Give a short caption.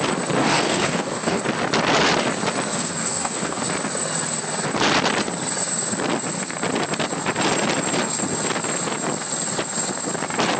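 Sikorsky CH-53 heavy-lift helicopter running loudly and steadily, a dense rush of rotor and engine noise with a steady high whine and brief surges.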